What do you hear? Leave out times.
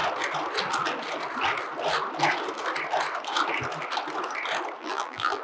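Audience applauding.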